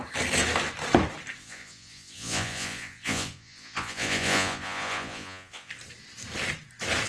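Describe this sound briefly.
Wooden spoon stirring a mixing bowl of Rice Chex cereal coated in chocolate, peanut butter and powdered sugar.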